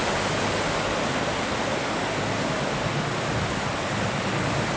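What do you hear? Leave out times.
Steady rushing noise of surf and breaking waves in a harbour entrance channel.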